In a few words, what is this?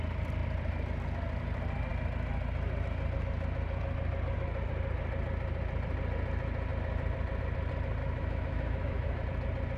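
tractor engine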